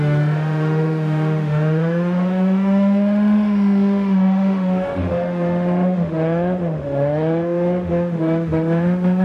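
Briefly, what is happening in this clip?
Nissan 240SX's engine held at high revs through a burnout, its pitch rising and dipping again and again as the throttle is worked, with the spinning rear tyres screeching.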